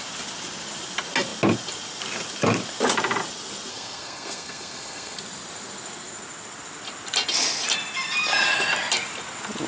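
A few sharp clicks and knocks of hand tools and hardware, then rubber fuel hose rubbing and squeaking as it is twisted and pulled off the carburetor's fuel inlet on a small single-cylinder Kohler engine.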